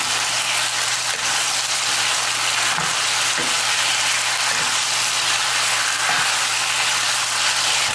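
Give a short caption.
Diced pork sizzling steadily as it fries in oil in a nonstick pan, with a few light knocks from a wooden spatula stirring it.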